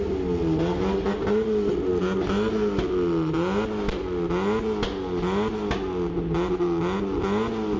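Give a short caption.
A modified car's engine revved over and over in a fast, even up-and-down rhythm, with sharp cracks through it.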